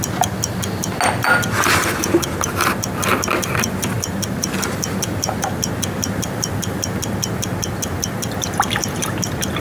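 Fast, even clock-like ticking, about four ticks a second, with a few knocks and clinks from beakers and plastic cups being handled in the first few seconds.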